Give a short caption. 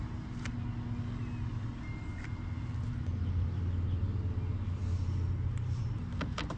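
Power drill run in about seven short bursts of whirring, each starting and stopping sharply, with the motor's pitch holding steady within each burst, during pool skimmer and fitting installation.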